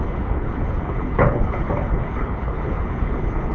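Steady outdoor background noise, with one brief knock about a second in.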